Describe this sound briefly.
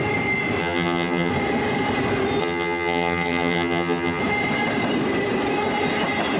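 Double-stacked container well cars of a freight train rolling past close by, a steady loud rush of wheels on rails with a steady high whine over it.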